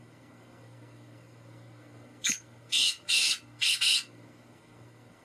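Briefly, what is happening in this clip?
Caged francolin (teetar) calling.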